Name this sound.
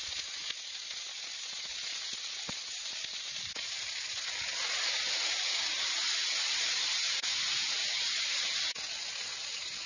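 sizzling food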